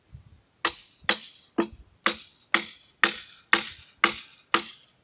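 A hand tool chopping into wood with nine sharp, even strikes, about two a second, as a piece of wood is shaped by hand.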